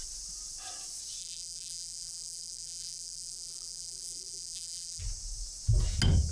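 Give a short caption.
Irregular clusters of heavy metal knocks and clunks as parts of a Kubota B7100 hydraulic lift unit are struck and handled on a wooden workbench.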